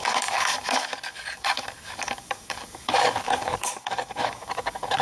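Knife cutting into a stiff clear plastic clamshell pack, with irregular sharp clicks and crackling scrapes of the plastic.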